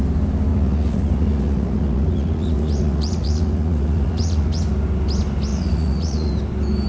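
Steady low drone of a small tugboat's diesel engine running under way. From about two seconds in, a bird chirps in quick high notes, then gives a longer held high call near the end.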